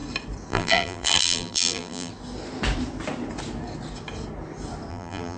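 Handmade wooden dowels clacking as they are laid down on a wooden workbench: a quick run of sharp knocks about half a second in, the last two loudest, then a few light taps.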